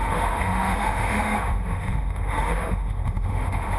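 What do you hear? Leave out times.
Rallycross car's engine heard on board over a heavy low rumble, revs climbing and dropping again and again through gear changes and corners.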